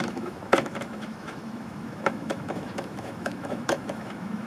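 Worm-drive hose clamp being tightened with a slotted screwdriver on a rubber fuel line, giving irregular small clicks as the screw turns and takes up the band.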